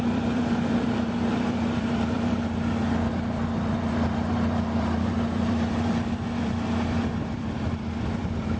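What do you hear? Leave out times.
International tractor engine running steadily while towing a loaded firewood wagon, heard from the operator's seat.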